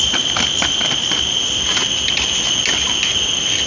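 A steady, high-pitched insect drone from crickets or cicadas in the forest, with a few faint short clicks, the sharpest about three seconds in.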